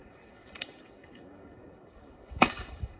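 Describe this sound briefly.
Dry dead branches cracking.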